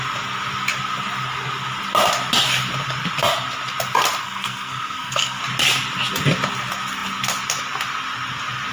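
A metal spoon knocking and scraping against an aluminium baking tray while sticky glutinous rice is spread in it, about ten short, irregular clinks and taps starting about one and a half seconds in.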